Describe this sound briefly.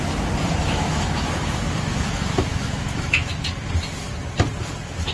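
Street traffic.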